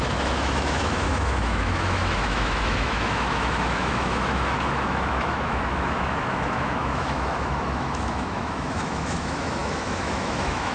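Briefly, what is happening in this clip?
Road traffic, a steady rush of passing vehicles.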